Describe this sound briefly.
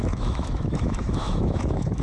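Downhill mountain bike ridden fast down a dirt trail: wind buffeting the camera microphone over the tyres rolling across dirt and stones and the bike rattling over the bumps, as one steady loud noise.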